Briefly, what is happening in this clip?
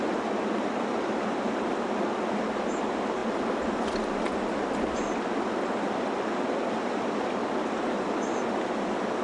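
Steady rushing of a mountain stream, an even water noise, with a few faint short high chirps now and then.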